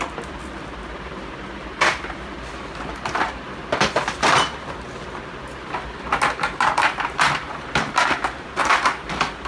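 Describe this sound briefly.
Moulded plastic panels of a kids' chest of drawers knocking and clicking as they are handled and fitted together.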